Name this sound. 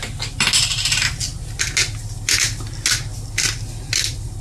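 pepper grinder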